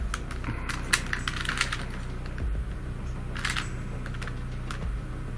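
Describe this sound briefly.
Plastic pieces of a Curvy Chop Cube twisty puzzle clicking and clacking as its faces are turned by hand in a rapid, irregular run of moves: a sequence to flip one edge.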